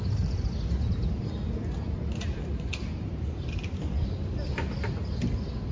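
Outdoor ambience: small birds chirping, with a short high trill near the start, over a steady low rumble. A few light clicks sound through it.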